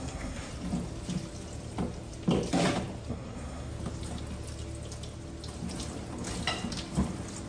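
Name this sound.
water tap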